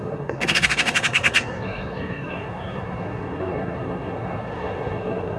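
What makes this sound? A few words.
magpie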